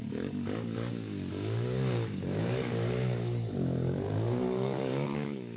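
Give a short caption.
Esse Factory pit bike engine revving up and down as it is ridden hard, its pitch rising and falling many times over as the throttle is opened and closed.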